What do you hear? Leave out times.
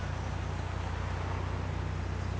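Several street cars pulling away one after another.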